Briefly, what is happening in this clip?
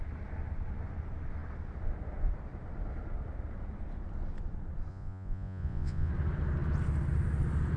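Wind buffeting an action camera's microphone on a kayak: a steady low rumble that swells and eases, with a few light clicks.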